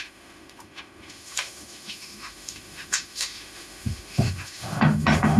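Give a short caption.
Plastic spatula knocking and scraping against a nonstick frying pan as a tortilla wrap is rolled and turned in it: scattered clacks.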